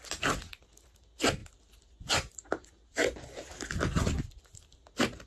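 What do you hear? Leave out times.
Hands squeezing and kneading a large mass of mixed slime: irregular sticky squelches and sharp clicking pops.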